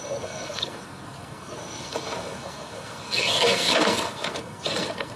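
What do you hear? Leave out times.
Electric RC crawler (Axial SCX10) driving over grass, its motor giving a thin high whine that comes and goes with the throttle.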